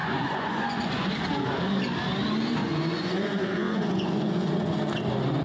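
Several rallycross cars racing close together, their engines revving up and down in overlapping pitches, with sharp pops and crackles. The sound changes abruptly near the end.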